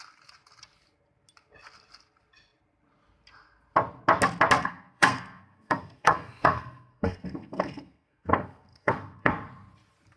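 Rubber mallet tapping on the parts of a clear plastic chiavari chair frame to seat its joints during assembly. A few light handling clicks come first, then a quick run of about a dozen sharp knocks starting about three and a half seconds in.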